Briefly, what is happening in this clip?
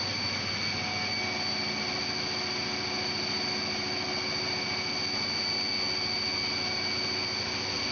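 Engine room of a Great Lakes bulk freighter with its large diesel machinery running: a loud, steady mechanical din with a constant high whine over it.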